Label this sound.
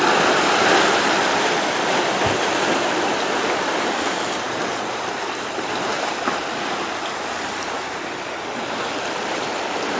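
waves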